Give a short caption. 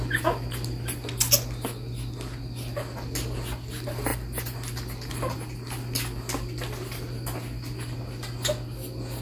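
Eight-day-old puppies giving a few faint, brief squeaks and whimpers as they are handled, with scattered soft clicks and rustles over a steady low hum.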